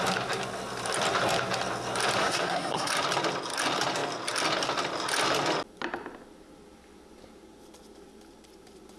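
Blake (McKay) sole-stitching machine running, a rapid steady clatter as it stitches the boot's sole through to the insole. It stops abruptly about six seconds in, leaving only a faint low background.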